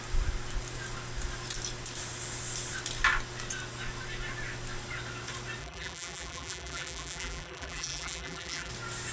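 Two short hisses from an aerosol spray can, about two seconds in and again near the end. Between them are scattered crackles and clicks from a crinkled plastic sheet and a paper template being handled.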